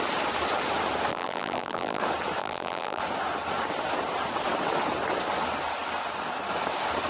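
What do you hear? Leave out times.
Strong headwind rushing over the camera microphone during a fast descent, a steady rushing noise with no engine tone.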